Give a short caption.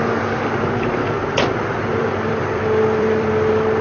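Caterpillar hydraulic excavator's diesel engine running steadily under digging work.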